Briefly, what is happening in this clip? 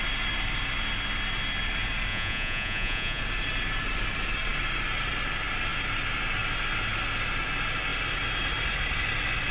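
Helicopter turbine engine and rotor in flight, heard from inside the cockpit: a steady whine with several high tones over a low rumble.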